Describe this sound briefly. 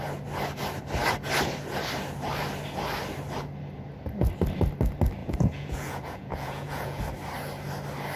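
Cloth scrubbing back and forth on the sofa's upholstery in repeated strokes, rubbing toothpaste in to lift the grime.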